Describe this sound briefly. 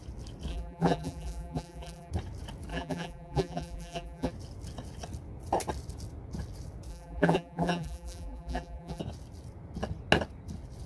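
Stone pestle pounding and grinding chili and other ingredients in a stone mortar.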